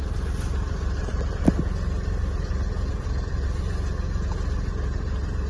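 Toyota Yaris engine idling steadily, a low even rumble, with one brief sharp sound about one and a half seconds in.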